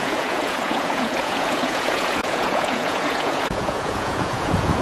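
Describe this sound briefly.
Fast-flowing stream rushing over rocks, a steady even rush of water.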